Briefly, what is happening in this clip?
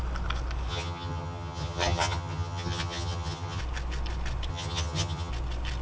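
Richardson's ground squirrel eating close up.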